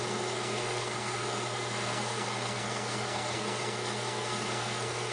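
Metal lathe running at a steady speed with its spindle turning: a constant mechanical hum with a steady high whine above it.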